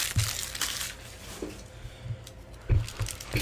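Foil trading-card pack wrapper crinkling and tearing as it is handled and ripped open by hand, with a sharp click about three seconds in.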